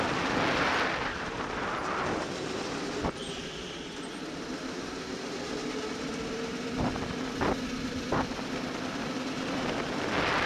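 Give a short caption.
Electric go-kart motor whining as the kart laps the track, its pitch rising and falling with speed through the corners. A rushing noise swells and fades several times over it.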